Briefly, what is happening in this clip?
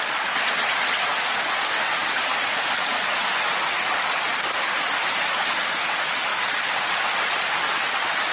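Steady rain falling in woodland, an even hiss with scattered individual drops ticking close by.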